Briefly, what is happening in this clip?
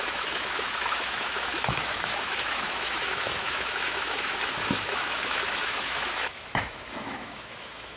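Steady rushing hiss with many scattered sharp crackles as air is driven through a bamboo tube onto a glowing iron bloom.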